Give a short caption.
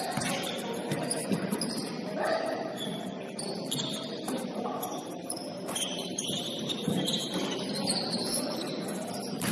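Basketball players' sneakers squeaking on a hardwood court: many short, high chirps.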